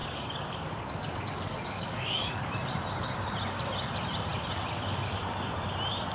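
Birds calling faintly, a few short chirps scattered through, over a steady hiss and low rumble.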